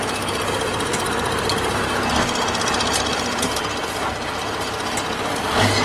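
Scania R500's V8 diesel engine running, heard from inside the cab as a steady rapid pulsing, with a few light clicks over it.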